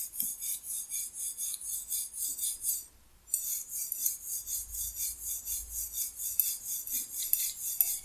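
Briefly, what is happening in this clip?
Fingertips strumming the ball-tipped plastic bristles of a hairbrush.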